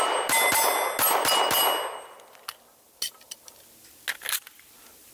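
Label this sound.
pistol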